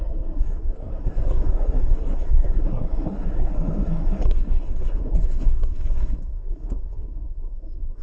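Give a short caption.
Rally car engine heard from inside the cabin, pulling hard with short breaks and rising pitch between gear changes.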